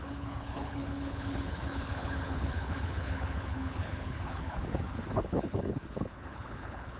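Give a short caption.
An Amtrak train passes at close range: a GE Genesis diesel locomotive's engine drone.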